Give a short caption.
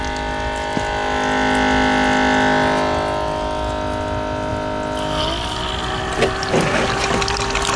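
Small electric water pump in an RC boat's cooling system running with a steady hum while it pumps water through the line and out of the hull's exit.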